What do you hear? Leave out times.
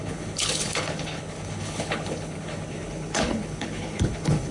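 Kitchen room tone: a steady low hum under a faint hiss.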